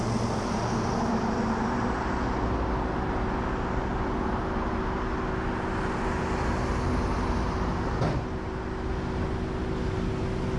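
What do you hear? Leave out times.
Steady drone of a motor vehicle running.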